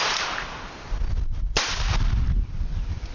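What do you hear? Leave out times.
Ruger Super Wrangler single-action .22 revolver firing a long string of shots, each with a short ringing echo.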